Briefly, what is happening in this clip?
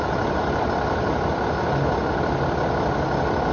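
A large engine idling steadily, its level even throughout.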